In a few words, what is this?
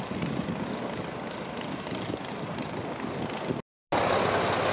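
plow truck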